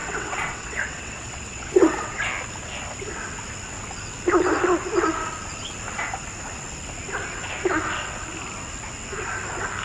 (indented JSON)
{
  "title": "Wucheng Village, Yuchi Township, Nantou County - Firefly habitat area",
  "date": "2016-04-19 19:04:00",
  "description": "Firefly habitat area, Frogs chirping\nZoom H2n MS+XY",
  "latitude": "23.93",
  "longitude": "120.90",
  "altitude": "756",
  "timezone": "Asia/Taipei"
}